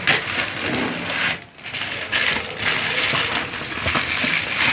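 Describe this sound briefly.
Plastic bubble wrap crinkling and crackling as it is handled and pulled off a camera body.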